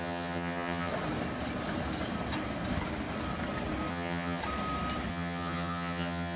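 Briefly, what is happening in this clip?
Diesel engines of a Caterpillar excavator and a skid-steer loader running steadily while a building is demolished.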